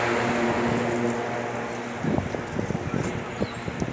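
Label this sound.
hum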